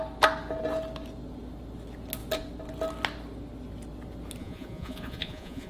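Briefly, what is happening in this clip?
Thick slime being kneaded and stretched by hand, giving sharp wet pops and clicks.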